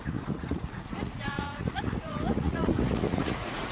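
Wind rumbling over the microphone, with a short high call and a couple of brief rising yelps about halfway through.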